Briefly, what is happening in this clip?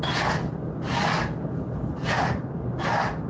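Pet brush strokes through a Jindo-mix dog's coat.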